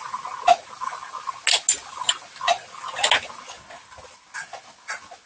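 Irregular clunky clicks and taps from working at the computer while painting, about nine in all, the loudest a close pair about two seconds in and another just after three seconds in.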